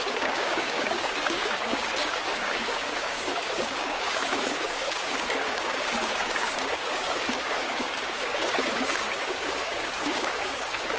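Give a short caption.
Rushing mountain stream: whitewater pouring steadily over and between boulders in a continuous splashing rush.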